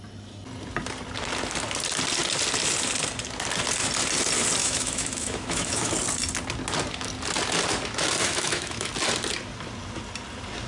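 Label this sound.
spoon and pan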